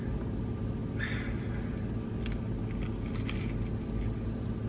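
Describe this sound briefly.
Steady low rumble of a car, heard from inside the cabin, with faint crunching as a toasted sandwich is bitten and chewed.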